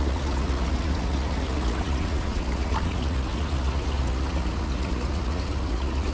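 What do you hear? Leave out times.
Shallow creek water running over stones: a steady rushing.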